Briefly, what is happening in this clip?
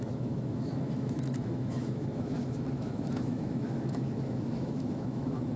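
Steady cabin noise of an Airbus A330 airliner in flight: the low, even rumble of the engines and airflow heard inside the passenger cabin, with a few faint clicks.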